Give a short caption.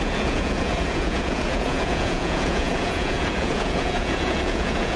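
Freight train of hopper cars rolling past steadily, a continuous sound of steel wheels on rail.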